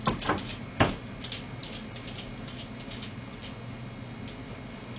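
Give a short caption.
Irregular light clicks and knocks as a litter of three-week-old golden retriever puppies crowd round and jostle a plastic dish.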